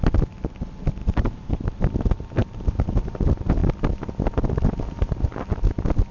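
Wind buffeting the microphone of a moving motorboat in irregular gusting thumps, with the boat's motor humming steadily underneath.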